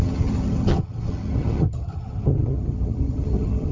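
Old Poijes & Wettermark traction elevator in operation: a steady machine hum is broken about a second in by a clunk and a low rumble, with two more clicks, before the hum comes back.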